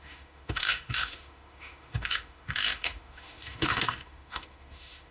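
Handheld adhesive tape runner rolled across cardstock in about seven short strokes, each a brief clicking rasp, the loudest about four seconds in.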